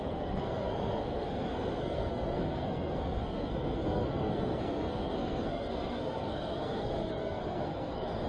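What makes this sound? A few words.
ocean waves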